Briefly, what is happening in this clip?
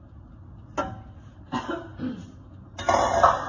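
Metal pans clanking a few times on a gas hob.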